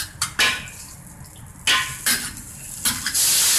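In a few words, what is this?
wok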